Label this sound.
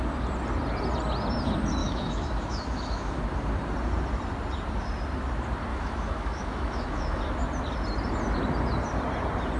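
jet airliner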